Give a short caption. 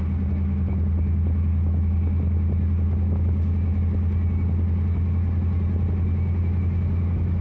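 The V8 engine of an LS-swapped Chevrolet S-10 pickup, heard from inside the cab, droning steadily while cruising.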